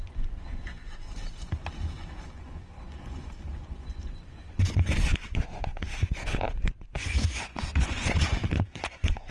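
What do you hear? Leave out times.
Wind rumbling on the microphone.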